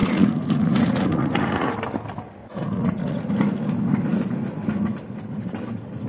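Children's kick scooter rolling over a tiled terrace: a steady rumble of the small wheels with quick clicks as they cross the tile joints. It is louder as it passes close, dips briefly near the middle, then fades as it rolls away.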